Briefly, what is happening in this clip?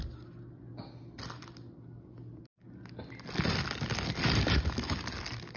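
Plastic bag crinkling and rustling as fruit is taken out of it and put into a hollowed-out watermelon, in three long bursts after a quieter start.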